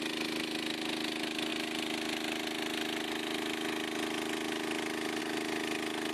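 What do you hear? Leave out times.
The 6.5 hp four-stroke petrol engine of a WP 30 motor water pump running steadily under load while pumping.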